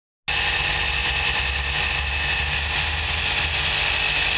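Air compressor motor running steadily with a low hum, pumping up a homemade PVC pipe cannon's air chamber toward 120 PSI. It starts abruptly about half a second in.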